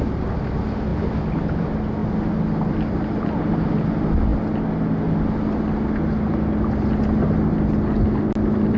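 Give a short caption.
Steady hum of a bass boat's bow-mounted electric trolling motor over wind and water noise.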